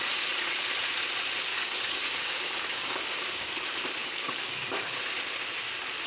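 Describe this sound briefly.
Seared pork sizzling in the fat at the bottom of a clay cazuela under a heap of fresh quintonil greens, a steady frying hiss that slowly fades.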